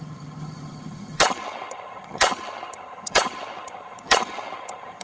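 Beretta 80X .380 ACP pistol firing five shots at an even pace, about one a second, starting a little over a second in; each sharp crack is followed by a brief echo.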